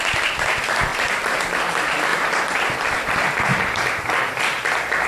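Audience applauding: many hands clapping, breaking out suddenly and keeping up steadily.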